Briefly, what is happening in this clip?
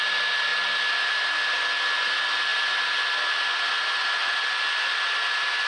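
Small CNC milling machine cutting aluminum with a small end mill: the spindle runs steadily with a high, even whine over a constant whir of cutting.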